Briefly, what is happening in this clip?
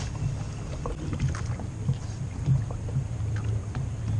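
Light knocks and shuffles of someone moving about in a small fishing boat, over a steady low hum.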